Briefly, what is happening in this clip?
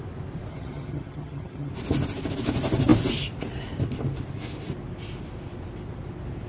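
A pen scratching on the paper of a spiral notepad as someone sketches: short strokes.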